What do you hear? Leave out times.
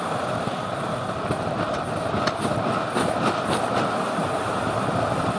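Steady rush of wind over the microphone mixed with road-bike tyres rolling on asphalt during a fast downhill run.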